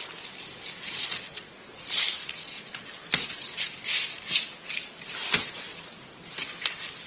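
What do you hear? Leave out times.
Oiled dandelion greens rustling and crinkling in irregular handfuls as hands lift, separate and spread them on a metal baking tray.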